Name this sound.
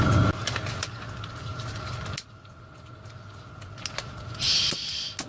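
blowtorch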